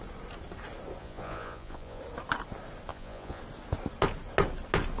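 A run of about seven sharp, evenly spaced clicks, roughly three a second, starting about four seconds in after a quiet stretch.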